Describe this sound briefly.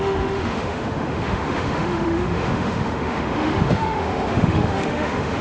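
Outdoor swimming pool ambience: steady wind noise on the microphone, with faint voices of people in the pool and light water splashing.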